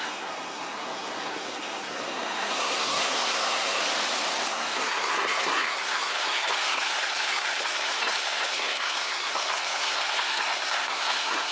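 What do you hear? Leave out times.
River water rushing and splashing over a rocky riffle of rounded stones.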